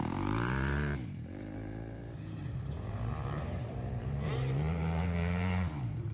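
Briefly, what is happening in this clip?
Motocross dirt bike engines running and revving, the pitch rising and falling as the bikes pull away and accelerate, with the sound changing abruptly a few times.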